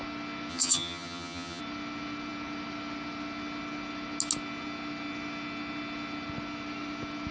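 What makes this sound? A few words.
electrical hum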